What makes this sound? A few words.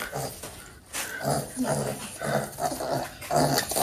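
pig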